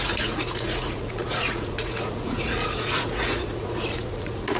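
A spoon stirring a thin broth in a nonstick skillet, with light scraping and clinking against the pan and a sharper clink near the end.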